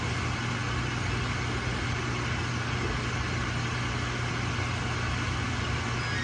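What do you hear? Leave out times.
Aquarium filter or pump running: a steady low hum with an even hiss.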